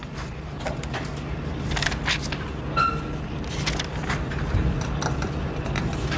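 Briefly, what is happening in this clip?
Classroom room noise.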